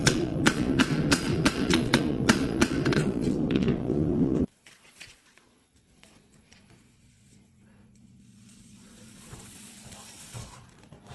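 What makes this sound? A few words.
horseshoe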